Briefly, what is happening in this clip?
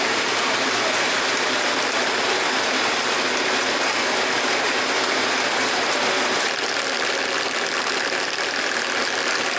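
Stelron conveyor walking beam assembly chassis running: a steady mechanical clatter from its conveyors and cam-driven walking beam, with faint light clicks now and then.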